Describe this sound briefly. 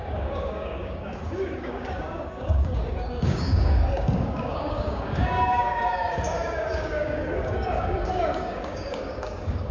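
Indoor volleyball rally: players calling out to each other, with sharp thuds of the ball being hit and landing on the hardwood floor, all echoing in a large gymnasium.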